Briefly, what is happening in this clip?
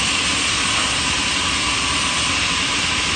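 A steady, even hiss that does not change or pause.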